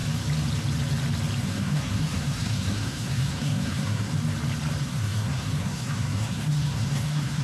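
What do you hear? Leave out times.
Flour-and-egg-coated chicken drumsticks frying in hot oil: a steady sizzle with fine crackling, over a steady low hum.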